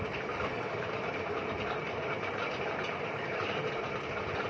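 Steady whirring noise of a running room fan, unchanging throughout.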